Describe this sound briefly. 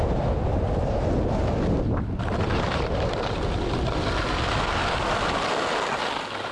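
Wind rushing over the microphone of a skier's camera during a fast downhill run.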